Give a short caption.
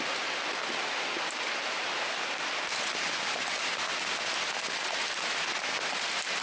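Steady rain falling, with many individual drops ticking on fallen leaves and a tent fly.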